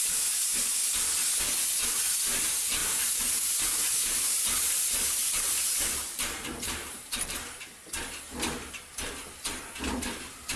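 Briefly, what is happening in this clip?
Steam train running: two long loud hisses of steam.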